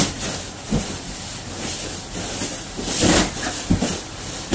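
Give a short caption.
Pillows being shaken, plumped and set down on a bed: a scattered series of soft thumps.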